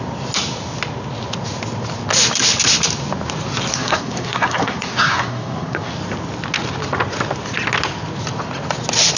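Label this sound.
film peeling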